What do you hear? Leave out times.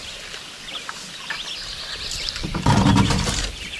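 Birds chirping faintly.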